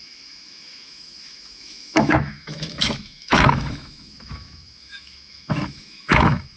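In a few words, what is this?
bench vise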